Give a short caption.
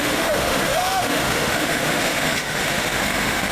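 Small homemade tractor's engine working under load, its pitch rising and falling as the tractor drags a load through mud, over a crowd's voices.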